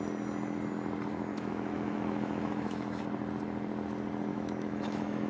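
A steady motor drone holding one unchanging pitch.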